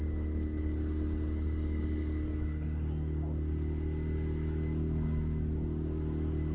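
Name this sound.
boat engine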